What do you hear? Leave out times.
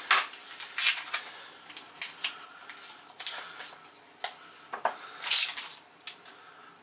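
Kitchen knife cutting a brown onion on a cutting board.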